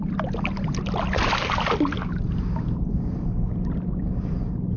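Water sloshing and splashing around a kayak, with a few light knocks early on and a louder splash about one and a half seconds in.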